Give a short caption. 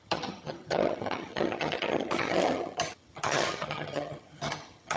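Restored old door lock being worked over and over: the bolt and latch sliding in and out with many clicks and scrapes in quick succession.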